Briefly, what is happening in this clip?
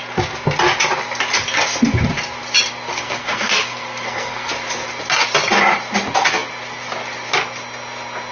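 Dense metallic clinking and clicking as bolts, a hex key and aluminium brackets are fitted to a bandsaw's extension table.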